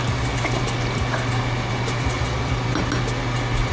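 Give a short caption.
Wooden spatula stirring chicken and water in a stainless steel pot, with a few sharp knocks against the pot.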